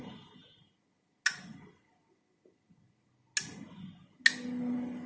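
Three sharp clicks from a vending-machine controller board's miniature PCB relays switching off one after another, the first about one and a half seconds in and the next two about two seconds and one second later, as each timed output of the tea-making sequence ends. A faint low hum follows the last click.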